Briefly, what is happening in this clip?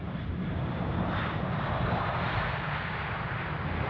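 Jet aircraft passing.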